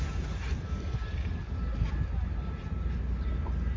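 Wind rumbling on the microphone, a steady low rumble with faint hiss above it.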